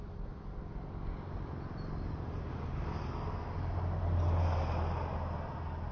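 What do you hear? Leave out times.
Road traffic.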